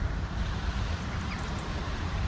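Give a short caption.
Wind buffeting the microphone, a steady low rumble.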